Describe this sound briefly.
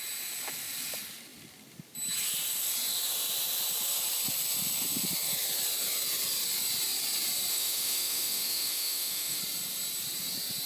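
Blade mQx quadcopter's electric motors and propellers whining steadily in flight, a high-pitched buzz whose tone shifts as the craft moves about.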